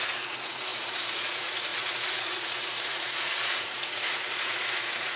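Beef and broccoli sizzling in a nonstick wok while a spatula stirs through it, scraping along the pan now and then, loudest about three seconds in.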